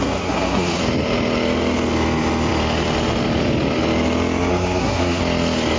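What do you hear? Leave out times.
Engine-driven brush cutter running hard, its engine pitch dipping and climbing again several times as the blade works through grass.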